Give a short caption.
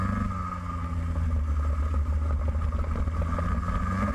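Racing kart engine heard from on board at race speed, its pitch climbing steadily on the straights and dropping back as the driver lifts off for the corners, several times over, with a constant low rumble underneath.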